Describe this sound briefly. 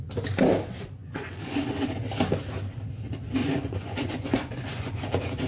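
Hands handling a cardboard box and plastic-bagged LED light pods.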